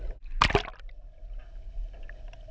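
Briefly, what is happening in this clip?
Underwater air bubbles heard through a camera housing: a steady low rumble with short crackling bursts of bubbling.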